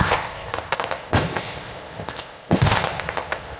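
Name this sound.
fireworks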